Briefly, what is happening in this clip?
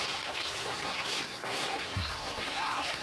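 Domestic geese honking in repeated calls over a steady dry rustle and patter of chopped dried material being tossed and spread by hand on a plastic tarp.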